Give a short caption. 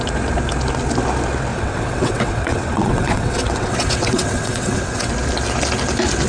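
A spoon stirring thick ground coconut-and-spice paste in a stainless steel pan.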